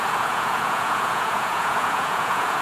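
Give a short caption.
Rushing mountain stream: a steady, even rush of running water.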